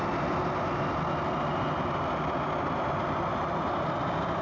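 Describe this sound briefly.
Boeing 737-800's CFM56 jet engines running, a loud steady roar with a high whine.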